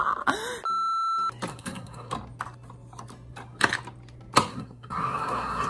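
Single-serve coffee brewer: a short beep about half a second in, then its low steady hum with a few clicks and knocks. From about four and a half seconds in it runs louder, with a steady hiss as coffee streams into the mug.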